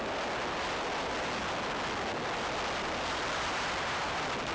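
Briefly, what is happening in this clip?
Loud, steady wind noise buffeting the microphone, over water rushing along the hull of a sailing yacht under way.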